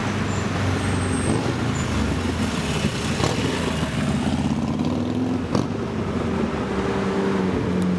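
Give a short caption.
Sports car engine accelerating hard along a street, its pitch sliding down and back up as it revs through the gears. After a sudden change it settles to a steady idle.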